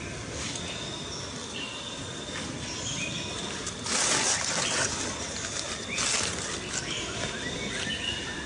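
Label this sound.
leaf rustling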